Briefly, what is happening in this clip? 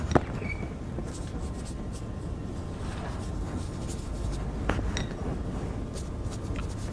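Calligraphy brush sweeping across paper.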